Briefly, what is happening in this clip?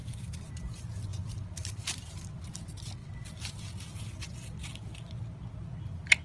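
Jack Russell terrier puppy scuffling and pouncing in leafy ground cover while playing with a hand.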